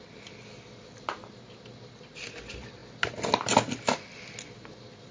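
Small clicks and rustles of fingers twisting fine jewelry wire and handling a wire-wrapped earring: a single click, then a quick cluster of clicks a little past the middle.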